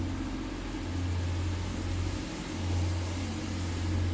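A pair of Class 185 diesel multiple units pulling away, their underfloor Cummins diesel engines working under load. The engines give a loud, deep, steady note that dips briefly about halfway.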